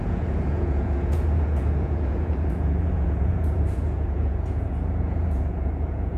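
Economy-class KAI passenger train rolling past on the next track: a steady low hum over a continuous rumble, with a few faint clicks.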